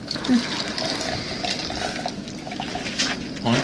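Water being poured into a container, a steady pouring.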